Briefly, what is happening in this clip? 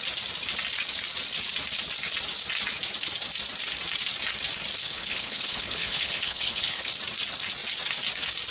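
Steady rainfall: an even, high hiss of countless drops with faint ticks of single drops through it, unchanging throughout.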